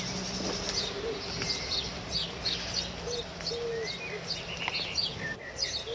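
Wild birds chirping over and over in short high calls, with a few short, low cooing notes among them.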